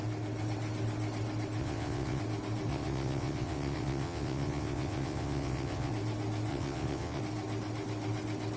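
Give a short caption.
Multi-head computerized embroidery machine running: a steady mechanical hum with a fast, even stitching rattle.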